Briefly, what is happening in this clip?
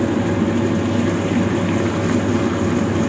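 Giant tiger prawns cooking in sauce in a pan, a steady sizzling noise over a low steady hum.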